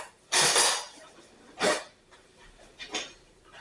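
Metal cutlery clattering as a spoon is fetched: a rattling burst about half a second in, then two brief clinks.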